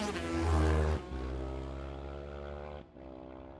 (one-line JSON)
{"title": "Scarborough, UK - motorcycle road racing 2012 ...", "date": "2012-04-15 11:32:00", "description": "600-650cc twins qualifying ... Ian Watson Spring Cup ... Olivers Mount ... Scarborough ...\nopen lavalier mics either side of a furry table tennis bat used as a baffle ...grey breezy day ...", "latitude": "54.27", "longitude": "-0.41", "altitude": "147", "timezone": "Europe/London"}